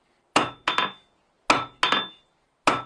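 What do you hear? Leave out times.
A hand hammer strikes hot mild steel on an anvil.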